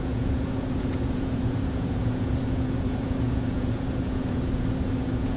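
Steady background hum and hiss with an unchanging low tone: room tone picked up by the microphone.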